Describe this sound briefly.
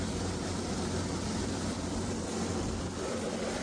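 Mahindra tractor's diesel engine running steadily while the tractor drives along, a constant low drone with an even rushing noise over it.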